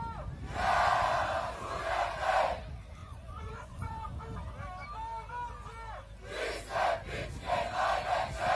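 Large crowd of Red Star Belgrade football supporters chanting in unison from the stands. There are two louder surges of massed shouting, about half a second in and again from about six seconds in.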